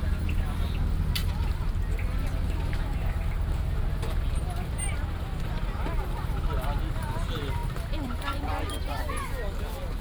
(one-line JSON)
{"title": "Zhuwei Fish Harbor, Dayuan District, Taoyuan City - Walking in the market", "date": "2016-11-20 15:04:00", "description": "Walking in the market, Many tourists, wind", "latitude": "25.12", "longitude": "121.24", "altitude": "7", "timezone": "Asia/Taipei"}